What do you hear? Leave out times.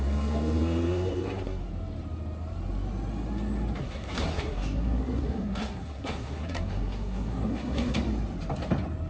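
Engine of a 2007 American LaFrance Condor automated side-loader garbage truck running and revving up and down as the truck moves off down the street, with several sharp clunks from the truck.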